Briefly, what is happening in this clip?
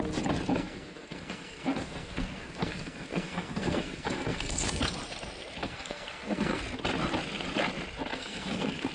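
Trek Slash 8 full-suspension mountain bike descending a rough, wet trail: continuous rolling and rattling noise broken by frequent sharp knocks and clatter as it goes over the bumps.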